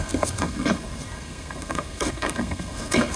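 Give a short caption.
Plastic and metal clicks and taps from a record player's tone arm and arm rest being handled by hand while the transit lock holding the arm is worked free.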